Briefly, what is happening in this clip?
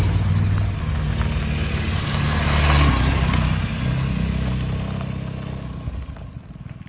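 Adventure motorcycles riding past one at a time on a gravel track, three passes. Each engine grows louder as the bike nears and drops in pitch as it moves away.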